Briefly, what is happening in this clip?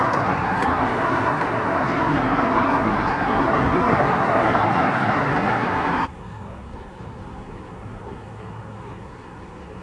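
Steady traffic noise from the freeway overhead, an even wash with no distinct engines.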